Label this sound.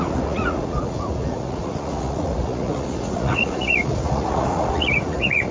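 bird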